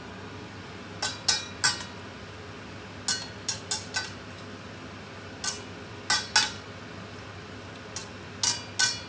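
Metal spatula and spoon clanking and scraping against a stainless steel wok while stir-frying cabbage and mushrooms: about a dozen irregular sharp clanks with a short metallic ring, coming in small clusters.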